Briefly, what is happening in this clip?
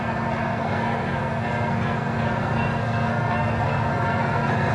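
Diesel locomotives hauling a loaded grain train, their engines droning steadily and slowly growing louder as the train approaches.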